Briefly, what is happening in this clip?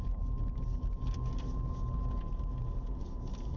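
Car cabin noise while driving: a steady low rumble of engine and tyres on the road, with a thin steady whine over it.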